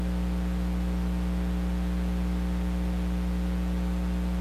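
Steady low electrical mains hum with several evenly held overtones over faint hiss, unchanging throughout.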